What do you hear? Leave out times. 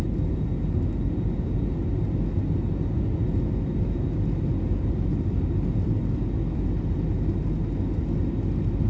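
Jet airliner cabin noise in flight: a steady, loud rumble of the engines and airflow.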